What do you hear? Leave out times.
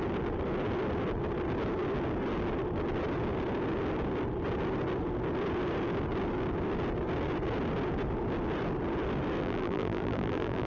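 Loud, steady wind roar on a bike-mounted action camera's microphone while riding at speed, mixed with the rush of the road.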